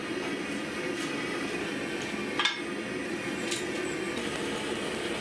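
Two-burner gas forge running with a steady roar from its burners. A single metallic clank cuts through about two seconds in.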